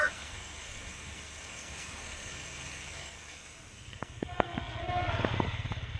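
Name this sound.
rooster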